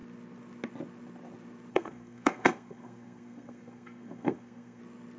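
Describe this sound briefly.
Metal tools clinking and knocking irregularly as a steel socket is handled and fitted onto the square drive of a 3D-printed plastic wrench.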